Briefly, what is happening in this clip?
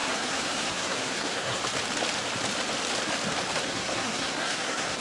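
A mass of large fish thrashing and leaping inside a tightened net: loud, dense, continuous splashing and slapping of water.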